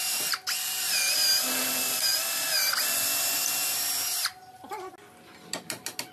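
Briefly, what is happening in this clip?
Cordless drill boring through green bamboo poles, its motor whine dipping and recovering in pitch as it bites, in two long runs. Between and after the runs come series of rapid, evenly spaced knocks.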